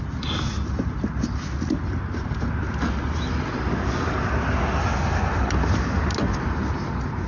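Two sharp clicks, the first the loudest, about one and a half seconds in and again about four and a half seconds later, from hands fitting the headlight bulb's wiring and rubber grommet into place, over a steady low rumble.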